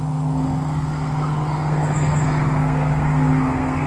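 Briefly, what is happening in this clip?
A motor running steadily in the background, a low hum that swells a little now and then, with a few brief, faint high bird chirps.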